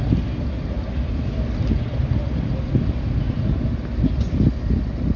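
Diesel engines of emergency trucks driving slowly past, a steady low rumble.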